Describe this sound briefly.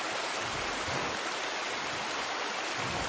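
Steady, even hiss with no other sound: the background noise floor of the voice-over recording, carrying on after the narration stops.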